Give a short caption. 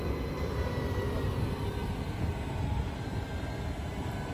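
Volvo A60H articulated dump truck's diesel engine running steadily as the hauler drives slowly past toward the ferry ramp.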